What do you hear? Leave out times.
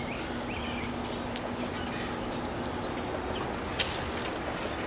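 Backyard ambience.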